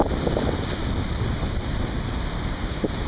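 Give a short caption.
Strong wind buffeting the microphone over the rush of breaking surf and choppy waves.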